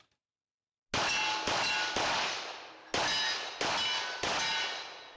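A pistol fired seven times in quick succession at steel plate targets, each shot followed by the clang and ring of a struck steel plate. The run starts about a second in and spans about four seconds, with a longer gap midway.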